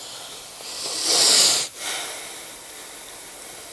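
A person's breath close to the microphone: a hissy breath that swells about a second in and stops abruptly just before two seconds, over a faint steady hiss.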